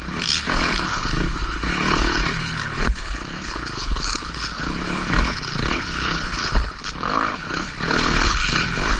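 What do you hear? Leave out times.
Motocross bike engine revving up and down repeatedly as it is raced, heard from the rider's helmet, with rushing wind noise and knocks and clatter over the rough track.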